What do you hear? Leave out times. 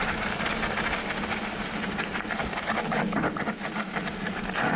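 Mountain bike coming fast down a loose gravel and stone track: the tyres crunch and rumble over the stones and the bike rattles throughout, with a few harder knocks from bumps.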